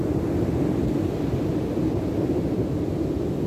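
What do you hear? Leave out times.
Steady wind rumbling on the microphone, mixed with the wash of breaking surf.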